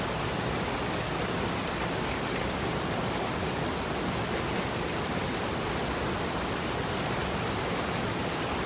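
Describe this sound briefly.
Small waterfall pouring over a rock ledge into a pool: a steady rushing of water.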